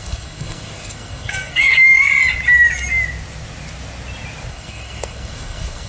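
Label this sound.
rooster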